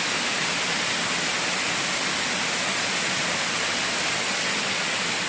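Small waterfall rushing steadily: an even, unbroken hiss of falling water.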